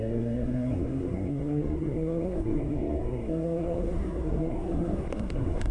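BMW S1000XR's inline-four engine running through a decatted exhaust with the catalytic converter removed, accelerating: the engine note climbs steadily in pitch and drops briefly twice, about two and a half and four seconds in, as it shifts up. Near the end the climb levels off and fades. Wind noise runs underneath.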